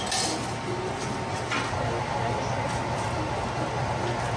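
Silicone spatulas lifting and moving steamed buns in an aluminium steamer pot, with a few light knocks against the pot near the start and once more about two seconds in, over a steady hiss.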